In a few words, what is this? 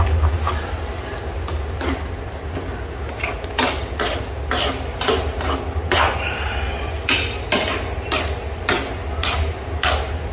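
spoon and pan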